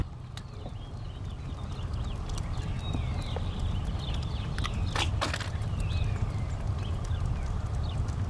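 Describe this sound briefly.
Outdoor ambience: a steady low rumble of wind.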